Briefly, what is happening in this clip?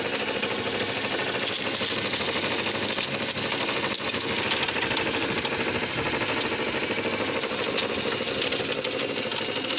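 Homemade belt-driven bean thresher running and threshing dried bean pods: a steady fast clatter of pods being beaten by the rotating drum, over a steady high whine.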